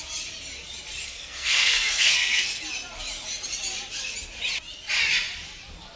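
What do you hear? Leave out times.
Captive parrots screeching harshly, in repeated calls.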